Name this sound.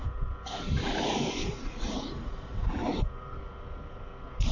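pressure washer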